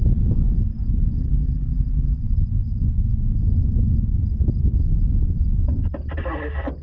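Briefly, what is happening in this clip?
Wind buffeting the microphone in a steady low rumble, with a continuous high-pitched trill of insects in the grass underneath it.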